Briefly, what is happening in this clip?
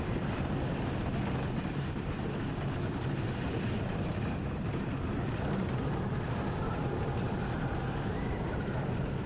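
Gravity Group Timberliner train of a wooden roller coaster running over the wooden track at speed, heard from the front seat: a loud, steady rumble and clatter of wheels on the rails.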